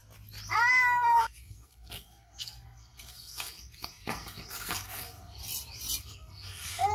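A baby macaque gives two drawn-out, high pitched calls: one about half a second in, and another, rising at first, near the end. Scattered light taps and scrapes fall between them.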